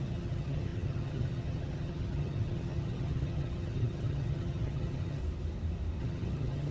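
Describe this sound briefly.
Steady low rumble of a moving car, heard inside its cabin.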